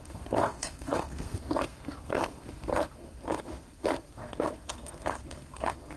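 A person chewing crunchy boiled pig intestine close to a clip-on microphone: a steady run of crunches about twice a second.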